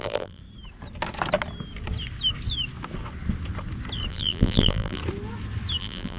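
Chickens calling outdoors: repeated short, high peeps that fall in pitch, with a few knocks near the start and about four and a half seconds in over a low rumbling background.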